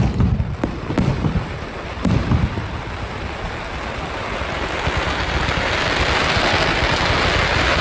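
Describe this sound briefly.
Fireworks display.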